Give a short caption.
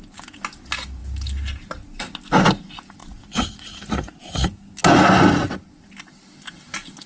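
Small kitten eating wet cat food from a plastic bowl, with quick little chewing and lapping clicks.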